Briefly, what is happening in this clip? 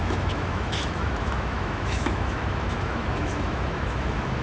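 Tennis balls struck by rackets and bouncing on a hard court.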